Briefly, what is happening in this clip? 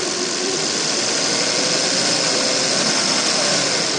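Volvo S60 engine running steadily at idle.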